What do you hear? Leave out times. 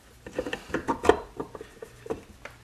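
Irregular light knocks and clicks of a polished aluminum alternator cover being pushed onto a Honda CB750 engine case and seated against its gasket. There are a dozen or so separate taps.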